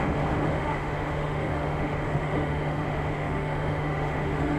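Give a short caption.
A field-chopper-controlled Seibu New 2000 series electric train running at speed, heard from inside motor car KuMoHa 2463. The wheels and running gear give a steady rumble, with a low hum and a faint steady high whine over it.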